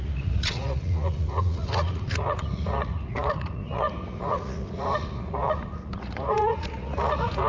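Geese honking over and over, about two calls a second, the calls growing louder and more crowded near the end.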